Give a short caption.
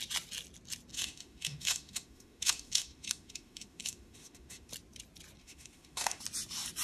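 Crinkling and rustling of a small paper sachet of red chili flakes being handled and shaken over bread: a string of short, sharp crackles.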